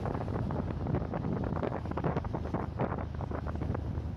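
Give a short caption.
Wind buffeting the microphone of a moving motorcycle, a loud, steady rush with irregular gusty thumps, over the rumble of the ride.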